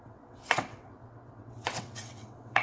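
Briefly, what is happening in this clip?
Kitchen knife chopping peeled cucumber strips into cubes on a wooden cutting board.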